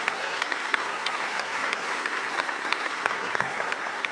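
Large audience applauding, with dense, steady clapping.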